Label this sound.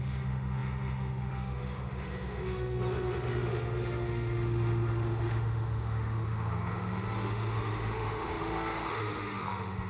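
propeller aircraft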